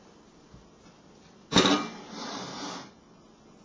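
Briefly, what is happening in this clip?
A short knock.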